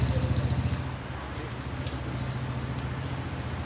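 John Deere 5310 tractor's three-cylinder diesel engine idling steadily, a little louder in the first second.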